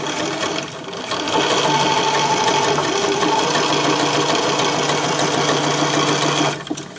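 Computerised sewing machine stitching a quarter-inch seam through pieced quilt fabric, running steadily, picking up about one and a half seconds in and stopping abruptly about six and a half seconds in. A couple of small clicks follow near the end.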